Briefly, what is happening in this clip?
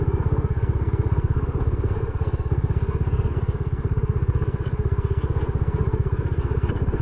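Bajaj Dominar 400 motorcycle's single-cylinder engine running steadily under light throttle while being ridden, a fast, even beat of firing pulses with no revving.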